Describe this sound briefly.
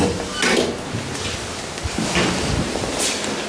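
Elevator car running with a low hum.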